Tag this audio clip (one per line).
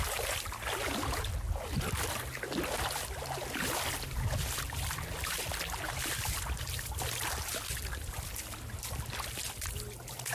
shore
water
footsteps
splash
ocean
beach